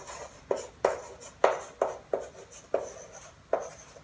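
Chalk writing numerals on a blackboard: about nine sharp chalk taps and strokes at an uneven pace, each with a short scrape.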